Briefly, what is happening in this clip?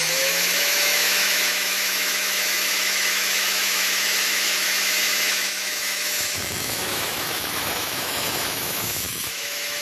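An angle grinder, mounted in a vise as a makeshift bench grinder, switches on and runs with a steady whine. A steel knife blade is pressed against the spinning abrasive disc in two long grinding passes.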